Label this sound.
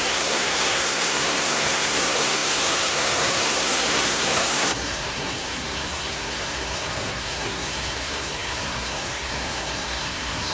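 waterfall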